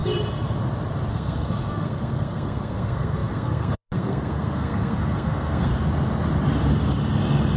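Steady low rumble of road traffic, with a brief cut to silence about halfway through.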